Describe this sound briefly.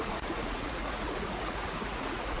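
Shallow rocky stream flowing, a steady rush of water.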